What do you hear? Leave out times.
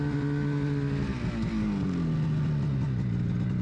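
Polaris snowmobile engine revving up and down as the sled is ridden off on a track that had torn in half and is now held together with hose clamps.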